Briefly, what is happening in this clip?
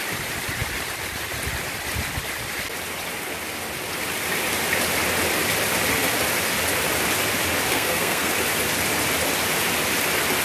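Steady rain falling, an even hiss with no voices.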